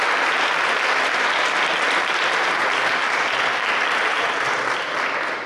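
An audience applauding, many hands clapping at once, the clapping dying away near the end.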